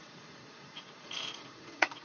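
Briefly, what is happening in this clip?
Glass marbles on a carved wooden wave-track marble run.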